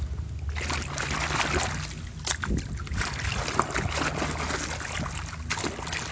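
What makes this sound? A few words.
water splashing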